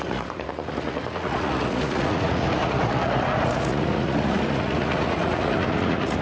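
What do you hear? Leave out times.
Bell AH-1 Cobra helicopter flying aerobatics, its two-bladed main rotor chopping with a fast, even beat.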